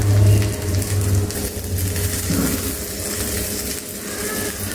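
Bread omelette frying in oil in a nonstick pan over a low flame: a steady sizzle, with metal turner and silicone spatula pressing and scraping against the pan.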